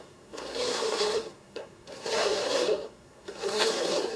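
Hard plastic cups slid and scraped across a tiled floor in three long strokes as they are shuffled, after a sharp tap at the start as a cup is set down.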